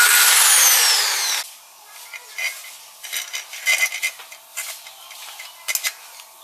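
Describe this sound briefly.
Handheld electric drill boring into a bicycle frame's down tube, the bit squealing with a pitch that rises and falls; the drilling stops and restarts a few times.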